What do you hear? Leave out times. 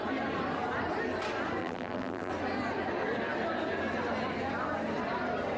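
Crowd chatter: many overlapping voices at a steady level, heard across a large hall.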